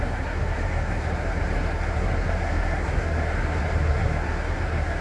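Diesel railcar engine idling with a steady low drone. It cuts off suddenly near the end.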